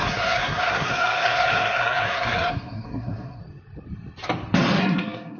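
Automatic wood handle sanding machine, its abrasive wheel grinding against a spinning wooden handle: a loud hiss with a steady whine that cuts off suddenly after about two and a half seconds. A second, shorter burst of hiss comes about a second before the end.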